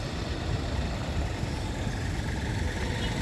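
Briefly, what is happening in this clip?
Street traffic noise: a steady low rumble of passing road vehicles.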